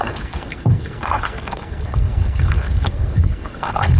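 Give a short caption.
Kayak being paddled on a calm river: small splashes and drips of water from the paddle blades, with scattered light knocks and ticks.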